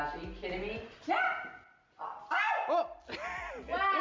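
A pet dog barking a few short times, mixed with people's voices.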